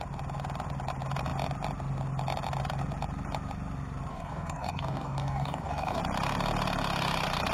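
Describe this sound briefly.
BMW R1200CL's boxer twin engine running at low revs as the motorcycle rolls slowly along, with a steady even beat.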